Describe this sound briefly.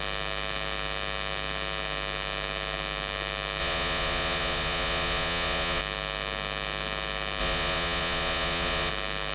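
Steady electrical mains hum with a buzz: an unchanging low drone with a dense row of overtones reaching high up. The uploader blames this noise on interference from the inverter-powered lighting.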